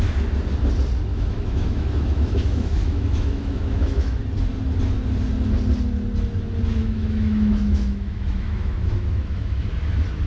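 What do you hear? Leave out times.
Inside a Schindler Waggon AG Be 4/6 tram under way: a steady rumble of wheels on the rails with scattered clicks over the track.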